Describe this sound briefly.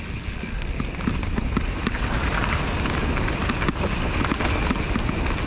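Wind buffeting the microphone of a mountain bike descending a dirt singletrack, over the rolling of the tyres on the trail and frequent small rattles and knocks from the bike.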